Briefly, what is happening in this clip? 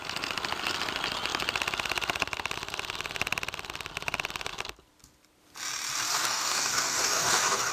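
Rokenbok toy monorail's small motor and gear drive running along its track, a continuous mechanical noise with a fine rapid clicking, heard from the moving car.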